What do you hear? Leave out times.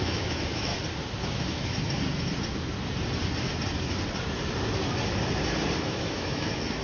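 Freight train of tank wagons rolling past, a steady loud rumble and rattle of wheels on the track.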